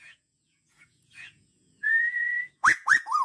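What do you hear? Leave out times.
Male Asian koel calling.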